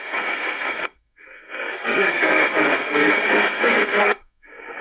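AM medium-wave reception from the speaker of a Sangean PR-D19 portable radio as it is stepped up the band: noisy station audio that drops out briefly as the tuning moves to the next frequency, about a second in and again near the end, with a louder station coming up in between.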